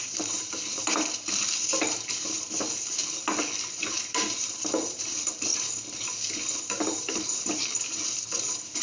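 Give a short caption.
Onion pieces and whole spice seeds sizzling in hot oil in a metal pan while being sautéed, a spatula scraping and tapping the pan many times as it stirs.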